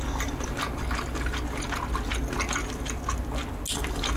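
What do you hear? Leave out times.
Eating sounds: short slurps and chewing of stew broth and noodles.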